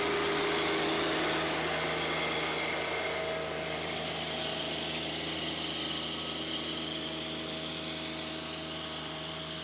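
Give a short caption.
John Deere 1025R compact tractor's three-cylinder diesel engine running at a steady speed while the tractor drives across the lawn.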